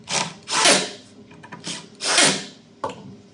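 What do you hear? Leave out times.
Einhell TE-CD 18/50 Li-i BL cordless drill driving wood screws into plywood: four screws in quick succession, each driven in two short bursts of the motor.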